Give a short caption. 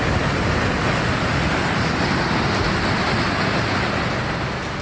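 Landslide.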